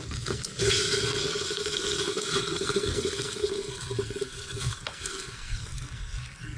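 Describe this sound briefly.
Just-boiled water pouring from an enamelware coffee pot into a freeze-dried meal pouch. A few clinks come first.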